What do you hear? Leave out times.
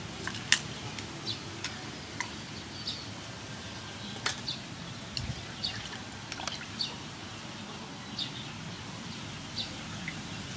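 Water splashing and dripping in an aluminium basin as whole squid are washed and rubbed by hand, with many small scattered splashes and clicks.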